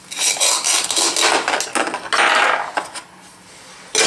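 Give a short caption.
Velcro tearing apart as a plastic toy knife cuts through velcro-joined plastic toy fruit.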